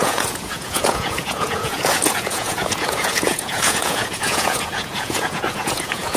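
A dog panting from exertion on a long walk, with irregular footsteps and rustling through grass.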